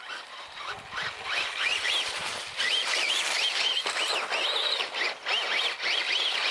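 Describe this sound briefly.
A Tamiya Buggy Champ RC buggy's electric motor whining, its pitch rising and falling over and over with the throttle, over the hiss of its tyres churning through snow.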